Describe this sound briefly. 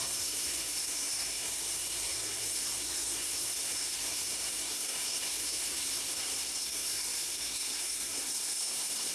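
Homemade band sawmill running steadily, its band blade sawing lengthwise through a birch log under the even drone of the mill's drive motor.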